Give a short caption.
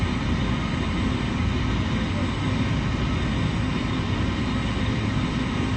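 A steady low rumbling drone, like machinery running, holding at an even level throughout.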